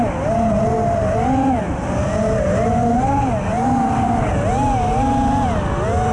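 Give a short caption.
FPV racing quadcopter's brushless motors (TBS Mr. Steele Silk) whining as heard from on board, the pitch constantly rising and falling with throttle changes, over a low rushing noise.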